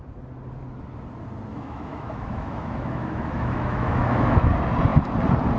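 Road traffic noise that grows steadily louder over several seconds, with a low steady hum underneath.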